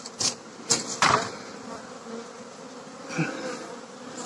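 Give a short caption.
Carniolan honeybees buzzing over the open frames of a hive, a faint steady hum.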